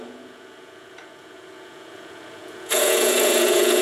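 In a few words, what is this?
wood lathe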